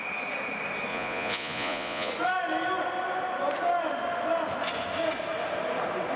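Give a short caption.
Ice hockey play: hockey sticks and puck knocking and clacking over a steady wash of skate and rink noise, with players shouting.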